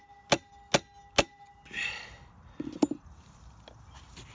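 Hammer blows on a cold chisel driven into the seam of a Flint & Walling pump casing to split the rusted-together sections: four sharp, ringing metal strikes about two a second, then a scrape and a dull knock.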